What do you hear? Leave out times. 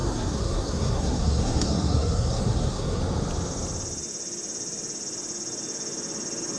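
Steady ambient noise in three abrupt sections: a broad low rumbling noise.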